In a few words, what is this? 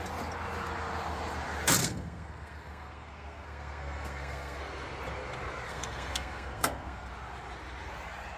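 engine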